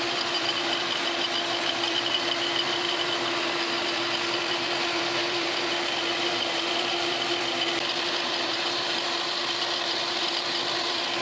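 Logan lathe running with an end mill in the spindle collet, milling the side of a tool-post nut block clamped to the compound: a steady mechanical drone with a steady tone in it.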